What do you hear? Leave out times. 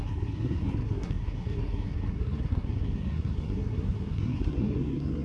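Yamaha Bolt's air-cooled V-twin engine pulling away from a stop and accelerating.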